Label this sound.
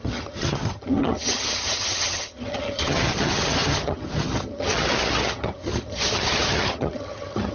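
air blow gun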